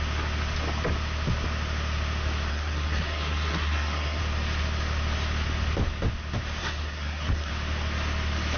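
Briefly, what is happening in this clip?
2021 Ford F-150 PowerBoost's 3.5-litre twin-turbo V6 idling steadily on a remote cold start at about −21 °C, still warming up with the hybrid system keeping the engine running. Scattered knocks and scrapes from a snow brush clearing the truck.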